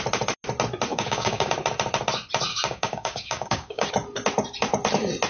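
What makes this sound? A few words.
touchpad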